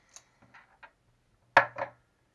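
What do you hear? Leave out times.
Small metal shock parts and hand tools clinking and clattering against each other and the hard bench top while a Traxxas Revo 3.3 shock is taken apart and rebuilt.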